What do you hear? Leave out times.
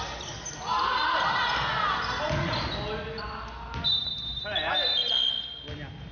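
A basketball dribbled and bouncing on a hardwood gym floor during a game, among voices shouting from players, coaches and spectators, all echoing in a large sports hall.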